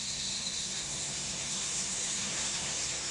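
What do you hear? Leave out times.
Multirotor drone (Naza UAV) flying, its motors and propellers giving a steady hiss with a high whine that wavers slightly in pitch.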